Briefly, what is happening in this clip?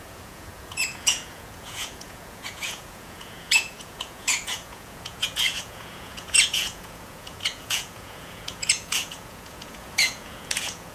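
Handheld vegetable peeler scraping skin off a raw potato.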